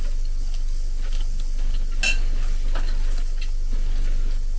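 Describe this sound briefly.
Steady low hum.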